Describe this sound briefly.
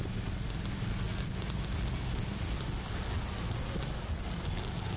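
Motorcycle engine running while it rolls slowly in heavy traffic: a loud, steady low rumble with road noise.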